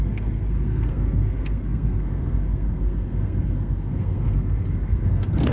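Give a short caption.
Steady low rumble of a car's engine and tyres heard from inside the cabin while driving.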